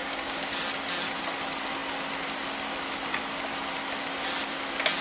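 Steady low hum and faint hiss of running bench test equipment, with a few brief soft rustles about a second in and near the end, and a faint tick or two.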